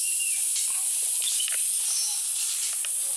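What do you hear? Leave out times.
Outdoor woodland ambience: a steady high-pitched drone of insects, with short bird chirps and warbles coming and going and a few light clicks.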